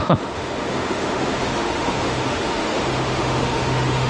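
Small mountain stream rushing steadily over a shallow cobble riffle. Two short, loud falling sounds come right at the start.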